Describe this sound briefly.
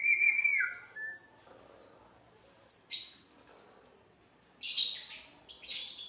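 African grey parrot calling.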